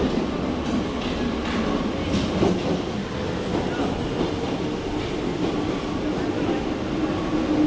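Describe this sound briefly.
RATP MF77 steel-wheeled metro train pulling into an underground station platform: a loud, steady rumble of wheels on rail with clicks over the rail joints.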